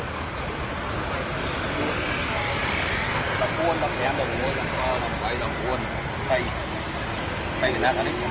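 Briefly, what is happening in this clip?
Steady street traffic noise, a continuous low rumble of passing vehicles.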